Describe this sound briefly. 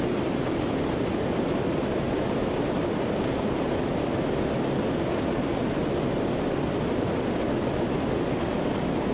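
Steady in-flight noise of a C-130 Hercules's four turboprop engines, heard from inside the aircraft: an even rush with no clear pitch that does not change.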